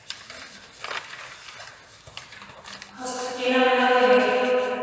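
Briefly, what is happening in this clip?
A hushed church with scattered soft clicks and knocks.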